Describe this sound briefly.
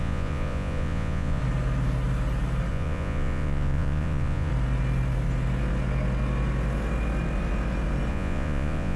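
Massey Ferguson 4707 tractor's diesel engine running steadily under load while pulling a back blade through dirt ruts, heard from inside the cab.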